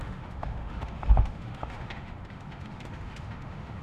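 A fully involved house fire crackling, with scattered sharp pops over a low rumble. A single heavy low thump comes about a second and a quarter in.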